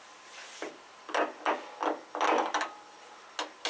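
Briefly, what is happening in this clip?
Scattered clicks, taps and scrapes of hands and metal tools at the element port while a new screw-in electric water heater element is fitted by hand.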